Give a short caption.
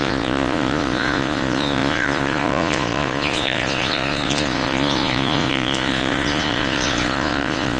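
Birds calling: many short chirps and calls from several birds, scattered throughout, over a steady low hum.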